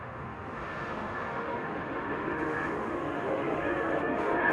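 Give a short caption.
Four turbofan engines of a Boeing 747-400 freighter on landing approach, a steady jet-engine noise with a faint high tone.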